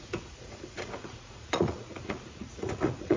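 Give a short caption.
Irregular small metal clicks, taps and short scrapes as screws and a hood-strut bracket are handled and driven in with an Allen key.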